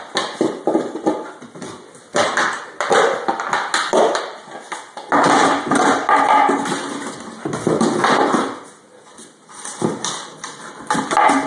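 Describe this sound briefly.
Plastic bottle crackling and clattering in irregular bursts as a Rottweiler puppy chews it and pushes it across a hardwood floor, with short pauses between bursts.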